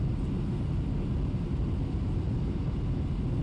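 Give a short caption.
Steady, loud low rumble of a Boeing 737-800's cabin on final approach with the flaps extended: engine and airflow noise heard from a seat over the wing.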